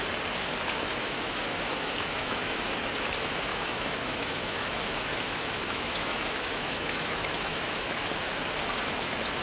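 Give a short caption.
Steady rain falling: an even hiss of rain on a surface, with a few sharper drop ticks scattered through it.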